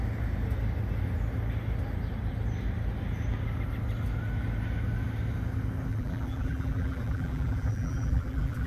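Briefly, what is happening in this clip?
A vehicle engine idling steadily nearby, a constant low rumble that holds unchanged throughout.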